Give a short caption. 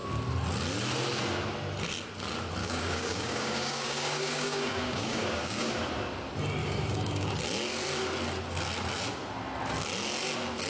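Monster truck engine revving hard again and again, its pitch climbing and falling with each blip of the throttle.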